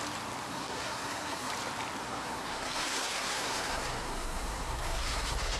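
Small waves lapping on a pebbly lakeshore, a steady wash of water with a brief swell about two and a half seconds in. A low rumble builds underneath over the last couple of seconds.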